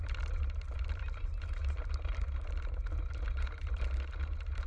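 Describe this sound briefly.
Heavy wind rumble on the microphone of a camera riding a moving dog cart, with a steady rattle and many small clicks from the cart rolling over the track.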